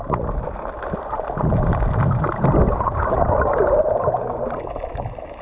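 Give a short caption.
Muffled underwater sound heard through a waterproof camera housing.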